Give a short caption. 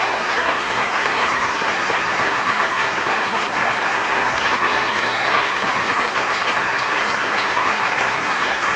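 Theatre audience applauding steadily through a curtain call.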